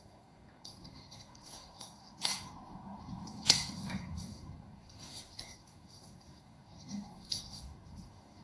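Hand woodcarving gouges being handled and worked against a branch: faint scraping with a few sharp clicks, the loudest about three and a half seconds in.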